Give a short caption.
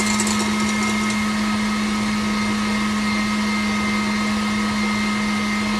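Stand mixer running steadily at high speed, its wire whisk beating eggs in a steel bowl while hot sugar syrup is trickled in for French buttercream: a steady motor hum with a fainter high whine.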